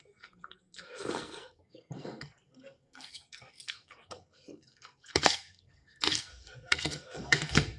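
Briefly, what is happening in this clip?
Instant noodles being eaten close to the microphone: slurping and wet chewing in irregular bursts with short pauses, and a fork and spoon clinking and scraping on a steel plate.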